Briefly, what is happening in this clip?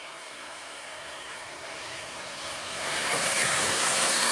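Garuda Indonesia Boeing 737's twin jet engines running at high power on the runway.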